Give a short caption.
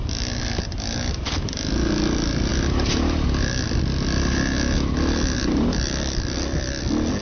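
Dirt bike engine running and revving up and down as the bike rides a rough trail.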